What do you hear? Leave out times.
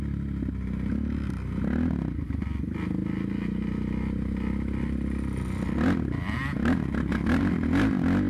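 Yamaha Raptor 700 quad's single-cylinder four-stroke engine running under riding load, its revs rising and falling with the throttle. Frequent knocks and rattles come from the machine jolting over the rough trail.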